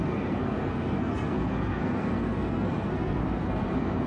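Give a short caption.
WMATA Metro Breda/Alstom rehab rail car running through a tunnel: steady wheel-on-rail rumble.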